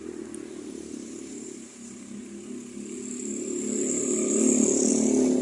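Motorcycle engine running and approaching, growing steadily louder.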